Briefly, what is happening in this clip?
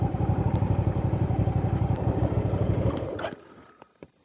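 Hyosung GV650's V-twin engine running at low revs with a rapid, even pulse.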